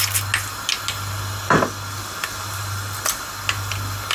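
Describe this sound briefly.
Mustard and fenugreek seeds popping and crackling in hot oil and ghee, with sharp pops scattered irregularly.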